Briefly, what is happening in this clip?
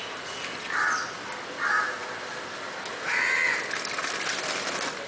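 A flock of jungle babblers giving short, harsh, grating calls, about six bursts, while one bathes in a water bowl with fluttering wing-splashes.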